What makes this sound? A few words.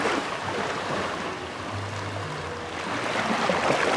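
ocean waves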